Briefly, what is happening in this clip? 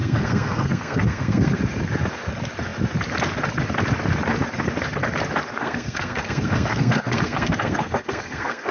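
Mountain bike descending a dirt forest singletrack: tyres running over dirt and roots, with the bike clattering and knocking over bumps and wind rushing on the camera microphone.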